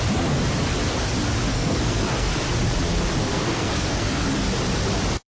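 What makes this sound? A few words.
noise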